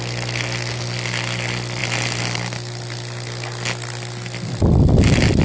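High-voltage fractal burn arcing across a wet wooden dowel: a steady electrical hum with crackling and sizzling as the current burns into the wood. About four and a half seconds in, a louder low burst of noise lasts about a second.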